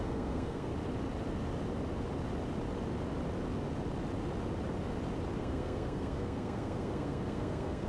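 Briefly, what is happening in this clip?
Loud, steady rush of wind over the microphone on a Bajaj Dominar 400 held at full throttle at about 155 km/h, with its single-cylinder engine droning steadily underneath.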